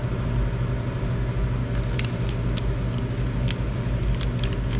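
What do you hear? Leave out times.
Steady low hum of a running machine or motor. A few faint, light ticks come through it as a pick picks cut vinyl letters off their backing sheet.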